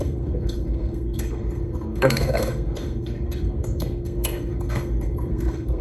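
Scattered light clicks and taps of small objects handled at a table, with a brief soft rustle or murmur about two seconds in, over a faint steady hum.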